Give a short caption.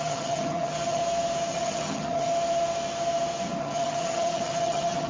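Audley large-format inkjet printer (DX5 head) printing.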